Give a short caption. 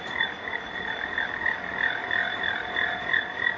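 Gear hob cutting a steel gear blank on a 1927 Oesterlein universal milling machine.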